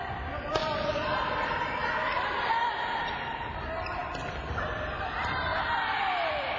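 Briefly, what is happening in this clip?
Volleyballs being struck during live play.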